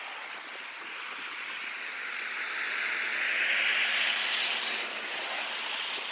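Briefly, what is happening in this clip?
A passing vehicle.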